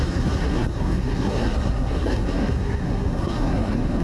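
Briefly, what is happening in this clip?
1975 Yamaha DT400B's single-cylinder two-stroke engine running under way.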